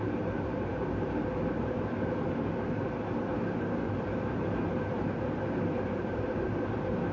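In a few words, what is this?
background drone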